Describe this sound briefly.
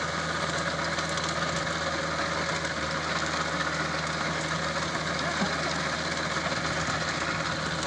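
Diesel engine of a VST Mitsubishi 27 hp compact tractor running steadily at an even speed.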